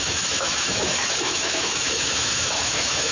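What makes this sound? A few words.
water tap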